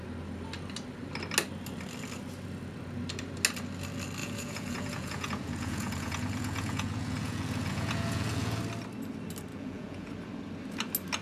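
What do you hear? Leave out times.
Sharp metal clicks and knocks as a T-handle chuck key tightens the jaws of a three-jaw lathe chuck on a steel sleeve blank, over a steady machine-shop hum.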